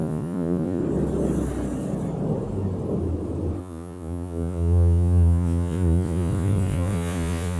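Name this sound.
engine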